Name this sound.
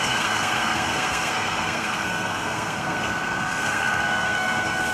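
tractor engine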